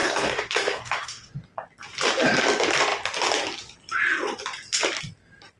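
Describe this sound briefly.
Plastic snack packet crinkling and rustling in two long stretches as a hand rummages in it for a pork scratching.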